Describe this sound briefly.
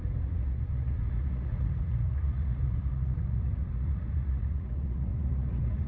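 BMW 530d's straight-six diesel engine and road noise at speed, heard inside the cabin.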